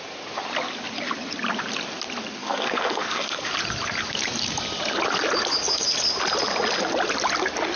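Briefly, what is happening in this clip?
Kayak paddle strokes splashing and dripping in the river at irregular intervals.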